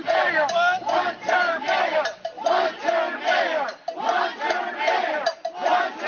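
A crowd of protesters shouting together, many voices overlapping and rising and falling in short pulses.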